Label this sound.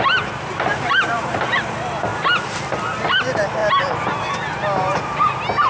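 dog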